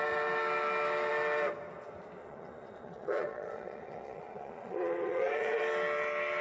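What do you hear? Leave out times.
Steam-style chime whistle from the onboard sound system of a battery-powered, radio-controlled G-scale steam locomotive, sounded long, long, short, long: the grade-crossing signal.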